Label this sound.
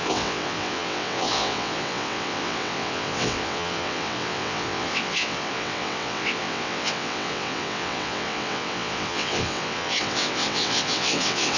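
hand saw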